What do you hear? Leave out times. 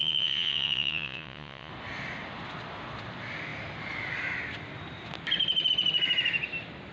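Crows cawing.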